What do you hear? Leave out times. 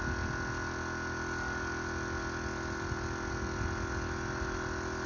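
Small portable piston air compressor running steadily with a constant mechanical hum, supplying a paint spray gun.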